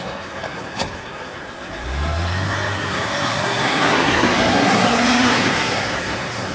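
Engine of a short-wheelbase off-road 4x4 revving up about one and a half seconds in and driving past close by, its pitch rising then holding, with a rushing noise over it that is loudest as the vehicle passes. A few sharp knocks come before the engine picks up.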